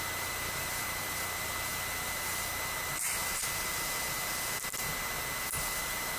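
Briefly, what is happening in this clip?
Steady background hiss with a low hum and a thin, constant high-pitched whine: room tone and recording noise.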